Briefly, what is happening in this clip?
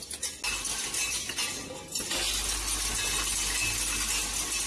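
Vibratory bowl feeders of an automatic screw counting and packing machine running: a dense, continuous clinking and rattling of metal screws and fasteners over a low hum that comes and goes.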